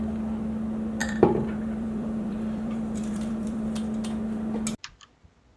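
3D-printed plastic harmonic drive housing handled by hand: two light knocks about a second in and a few faint ticks, over a steady low hum. Near the end the hum cuts off and a few soft computer mouse clicks follow.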